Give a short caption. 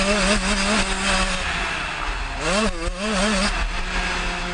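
125cc two-stroke motocross bike engine revving hard under the rider, its pitch climbing and dropping again and again as it accelerates and shifts.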